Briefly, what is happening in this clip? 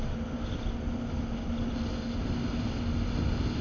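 Jet ski engine running steadily at speed, its pitch holding even throughout, with wind buffeting the microphone.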